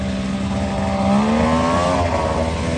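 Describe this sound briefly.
Two-stroke snowmobile engine revving hard on ice, its pitch climbing and dropping back over several pulls.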